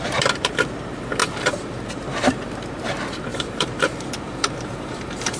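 Plastic clicks and taps from the hinged storage lid on top of a car's dashboard being opened, handled and pressed shut: about ten sharp clicks at uneven intervals.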